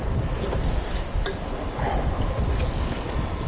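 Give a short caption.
Low rumble of wind buffeting the microphone, with a few light knocks and clicks.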